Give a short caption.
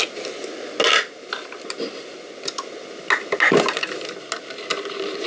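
Screwdriver working on tight screws in the actuator's metal front plate, with parts being handled: a handful of scattered clicks and metal clinks between quiet stretches.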